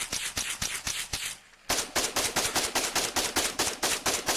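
AK-pattern rifle firing on full automatic: a burst that stops about 1.5 seconds in, then after a brief pause a second long burst of rapid shots, about ten a second.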